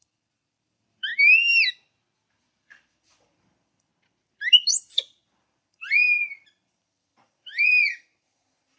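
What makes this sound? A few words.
monkey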